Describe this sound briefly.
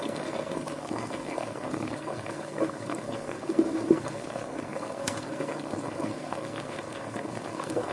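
Pot of water with plantain pieces at a steady rolling boil, bubbling evenly, the plantain nearly cooked.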